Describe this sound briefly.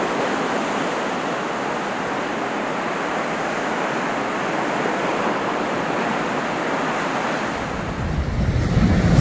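Heavy swell waves breaking and crashing over sea rocks, a continuous wash of surf.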